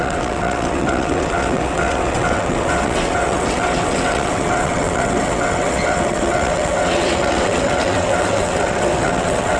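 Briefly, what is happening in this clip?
485-series 'Resort Express Yu' carriages moved by a DE10 diesel locomotive rolling slowly past, with steady wheel rumble and clatter. A Japanese level crossing warning bell rings in an even, repeating pulse over the train noise.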